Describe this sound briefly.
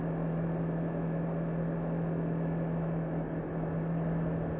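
Honda CBR500R motorcycle under way at road speed.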